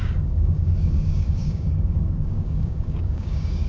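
Steady low rumble inside the cabin of a Toyota Mirai hydrogen fuel-cell car, with no engine note.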